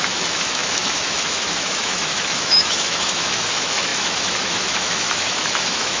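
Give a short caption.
Steady rain recording: an even hiss of rain with small drop ticks scattered through it. A low steady tone runs beneath it.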